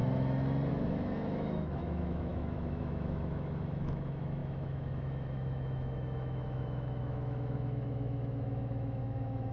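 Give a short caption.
Honda GL1800 Gold Wing's flat-six engine pulling away from walking pace and accelerating through the gears, its note rising in pitch several times.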